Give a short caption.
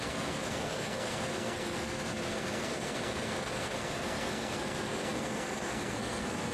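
Panko bread crumb production machinery running steadily: a continuous mechanical drone of motors and fans, with a few held tones over the noise.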